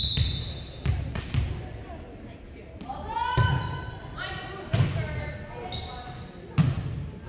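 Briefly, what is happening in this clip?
Volleyball rally in a gym: a volleyball struck again and again by players' hands and forearms, sharp knocks that echo around the hall, with short high sneaker squeaks on the hardwood floor between hits.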